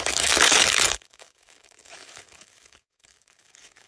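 Packaging around craft trim crinkling as it is handled. It is loud for about the first second, then stops abruptly, and a few faint crinkles follow.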